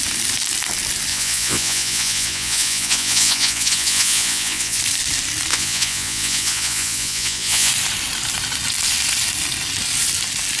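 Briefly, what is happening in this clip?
Meat-and-leek skewers sizzling on a small wire grill over a wood fire: a steady frying hiss, with the odd sharp pop.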